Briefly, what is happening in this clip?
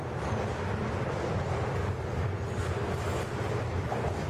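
Double-stack container well cars of a freight train rolling past, a steady loud rumble of steel wheels on rail with a continuous rapid clicking.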